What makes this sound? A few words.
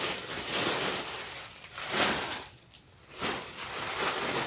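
tissue paper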